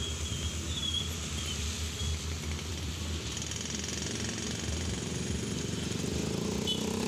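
Road traffic on a wet road: a low, pulsing engine rumble throughout, with a car and a motorcycle passing close near the end, their engine note growing louder.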